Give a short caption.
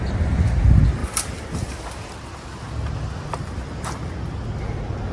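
Leaves and branches of a dense bush rustling, with a few sharp twig snaps, as a survey pole is pushed in among them.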